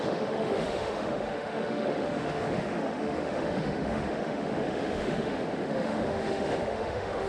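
River water rushing and rippling over shallow stones close to the microphone, a steady noise.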